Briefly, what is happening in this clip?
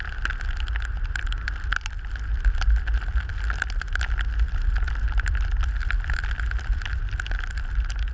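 Handcycle ridden at speed on a flooded, wet track: wind buffets the cycle-mounted camera's microphone with a heavy rumble, and the tyres hiss through standing water. A steady high whine from the handcycle runs beneath, with many small ticks of water spattering the camera housing.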